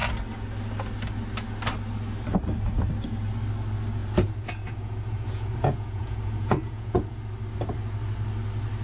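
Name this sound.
motor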